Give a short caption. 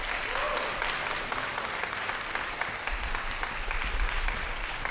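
Audience applauding, the clapping slowly thinning and fading.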